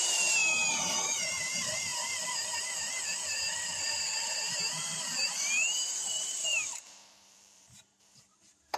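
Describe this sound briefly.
Cordless drill boring a hole into a wooden plank, its motor whine wavering as the bit loads up in the wood.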